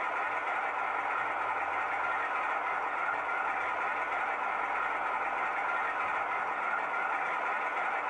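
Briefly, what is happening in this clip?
Zimo ZS47A sound decoder in a model Class 47 diesel locomotive playing the Class 47's Sulzer diesel engine sound through its small bass-reflex speakers, idling steadily with the locomotive at a standstill. The sound is even throughout and has little bass.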